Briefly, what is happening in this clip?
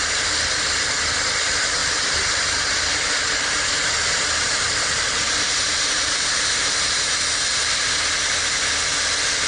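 Polish steam locomotive blowing steam from its open cylinder drain cocks in a steady, continuous hiss, as the engine is cleared through to drive condensed water out of the cylinders.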